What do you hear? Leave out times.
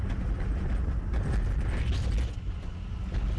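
Cabin noise of an SUV driving over a rough sand track: a loud, steady low rumble of engine and tyres, with irregular jolts and rattles from the bumping.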